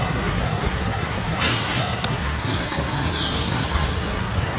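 Outdoor ambience: a steady low rumble under a few faint, short, high bird chirps in the first two seconds, then a bird's falling call about three seconds in.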